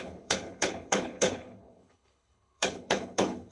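Rubber mallet tapping a tight-fitting grease cap into a Classic Mini rear hub: about six quick taps, a pause of over a second, then four more.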